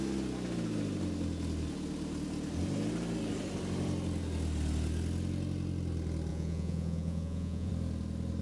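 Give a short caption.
Car engine running at close range.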